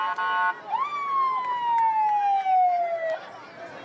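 Vehicle siren sounding from a pickup truck's roof speaker. It gives a short steady blast, then a wail that rises quickly and falls slowly for about two and a half seconds before cutting off.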